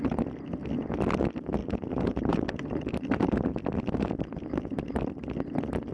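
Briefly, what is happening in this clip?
Wind buffeting the microphone with a steady rumble, broken by frequent sharp knocks and rattles.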